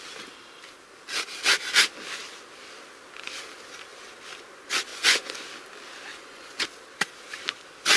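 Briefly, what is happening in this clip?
A spade digging into a dry earth floor: about eight sharp scraping strikes at irregular intervals.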